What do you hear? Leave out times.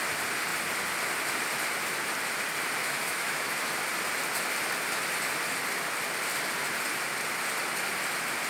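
Heavy rain falling steadily: a dense, even hiss of a downpour with no breaks.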